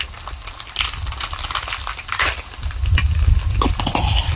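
Scattered small clicks and scrapes of a metal spoon against a glass jar and a small metal bowl as seasoning powder is spooned out, with a low rumble joining about three seconds in.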